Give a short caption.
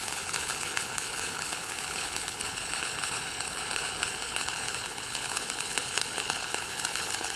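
Stick-welding (SMAW) arc crackling and sizzling steadily as a coated electrode runs a weave cap bead vertically up a steel plate.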